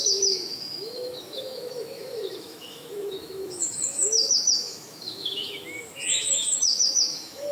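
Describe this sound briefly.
Several wild birds singing.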